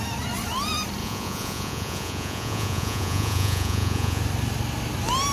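Rhesus macaques giving short high calls, each rising then falling in pitch: a few about half a second in and a louder one near the end, over a steady low rumble.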